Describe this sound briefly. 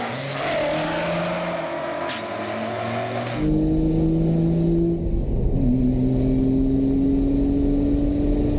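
Drag-racing pickup's 5.9 Cummins 12-valve turbo diesel, nitrous-fed, revving and accelerating hard on the strip, its note rising and falling several times, with another race car's engine and some tire noise mixed in. The sound changes abruptly a few times between shots.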